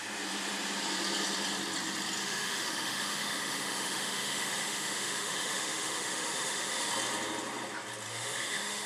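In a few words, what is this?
car engine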